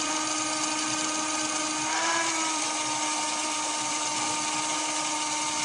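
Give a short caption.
CD Doctor disc repair machine's small electric motor spinning a disc against its buffing pads in repair mode: a steady motor whine whose pitch rises briefly.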